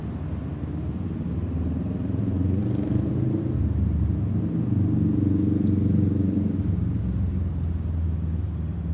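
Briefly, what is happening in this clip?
Boeing 737-800 jet airliner's CFM56-7B turbofans rumbling as it passes high overhead.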